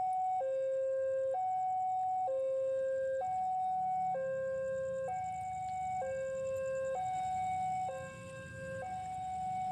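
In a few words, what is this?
crossing alarm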